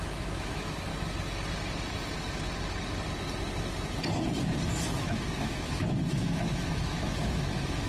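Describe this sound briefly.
Diesel engine of a SANY SY215C crawler excavator running steadily.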